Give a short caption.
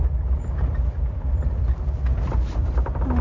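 Maruti Gypsy 4x4 driving over a rough jungle track: a steady low rumble with frequent rattles and knocks.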